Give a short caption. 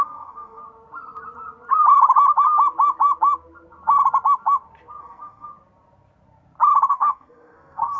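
Zebra dove (perkutut) cooing: repeated phrases of quick, rippling coos with short pauses between them.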